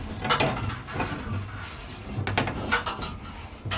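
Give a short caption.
Non-metallic sheathed electrical cable being fed through a ceiling hole and pulled down inside the wall: irregular short scrapes, rustles and clicks as the cable rubs against the drywall edge and the framing.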